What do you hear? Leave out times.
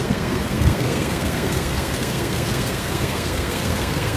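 A small stream running over a shallow step in its bed, a steady babble and splash of water.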